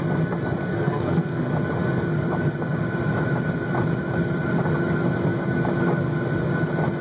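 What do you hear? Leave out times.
Cabin noise of a Boeing 737-800 rolling along the runway after touchdown: the CFM56 engines running with a steady hum and whine over the rumble of the landing gear on the pavement, with scattered light knocks and rattles.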